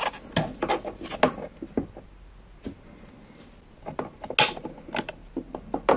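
Clear plastic CD jewel case being handled and opened, a run of small plastic clicks and rattles, then one sharp, loud click about four and a half seconds in as the disc is pressed off the centre hub and lifted out, with a few lighter clicks after.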